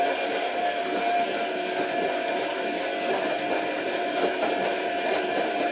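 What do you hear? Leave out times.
Tricity Bendix AW1053 front-loading washing machine tumbling its drum in the wash: motor running with a steady hum and wet laundry sloshing in the water.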